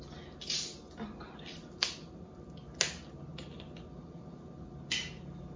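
A few faint, sharp clicks about a second apart, with two short hissing bursts, one near the start and one near the end.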